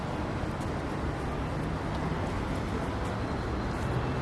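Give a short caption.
Steady low rumble of motor traffic, with an engine hum rising and falling in the background.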